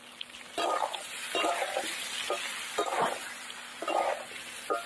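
Boiled potatoes frying in hot mustard oil with whole spices in a metal kadai, a faint sizzle under a spatula that starts about a second in and scrapes and turns them in repeated strokes.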